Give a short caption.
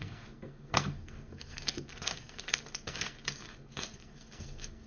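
Trading-card pack wrapper being crinkled and torn open by gloved hands: irregular bursts of crackling and rustling.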